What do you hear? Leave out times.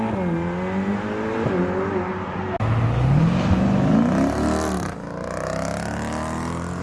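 Performance car engines accelerating hard: the revs climb, drop at each gear shift and climb again.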